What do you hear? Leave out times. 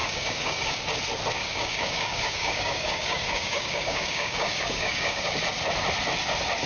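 Bulleid Pacific steam locomotive pulling a train away while enveloped in escaping steam: a continuous loud hiss of steam.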